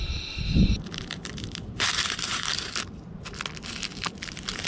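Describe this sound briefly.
Plastic instant-noodle packets being handled, crinkled and crushed, in dense crackly bursts.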